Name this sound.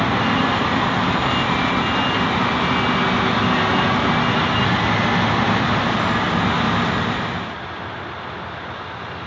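combine harvester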